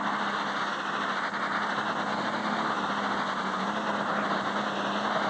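Modified pulling tractor's engines at full throttle, hauling the weight sled down the track under heavy load: a loud, steady drone with a constant low tone.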